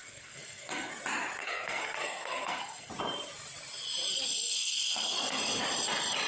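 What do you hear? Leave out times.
Hammer striking a steel chisel driven under a granite floor tile to lift it.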